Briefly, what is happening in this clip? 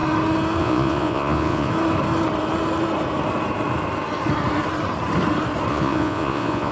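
Sur Ron X electric dirt bike riding at speed: a steady whine from the electric motor and drivetrain, holding nearly one pitch, over a rough rumble of tyres on the dirt track and wind.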